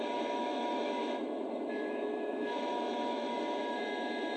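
Lionel O-gauge SD70ACE model's onboard sound system playing a steady diesel engine rumble. A multi-tone air horn sounds over it twice, the second blast longer.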